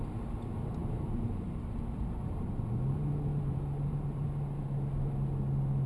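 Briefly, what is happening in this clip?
Toyota Corolla T-Sport Compressor's supercharged engine and tyre noise from inside the cabin while cruising on a highway.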